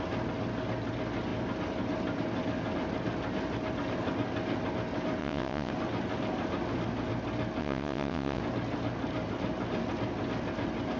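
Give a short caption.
Cassava brush washing and peeling machine running steadily: a constant mechanical hum from the motor and turning brush rollers, with water spraying and cassava pieces tumbling against the brushes.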